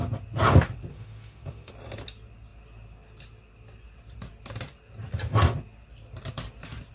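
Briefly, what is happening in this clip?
Snap-off utility knife cutting open a small cardboard box along its seal: irregular short scrapes and clicks of the blade against the box.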